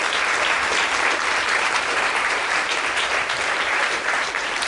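Lecture-hall audience applauding steadily at the end of a talk, a dense patter of many hands clapping that begins to thin out near the end.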